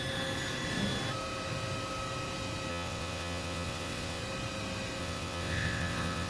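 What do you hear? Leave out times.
Five-axis CNC machining center milling an A7075 aluminium block with a small R2 ball end mill: a steady spindle and cutting whine over a noisy hiss.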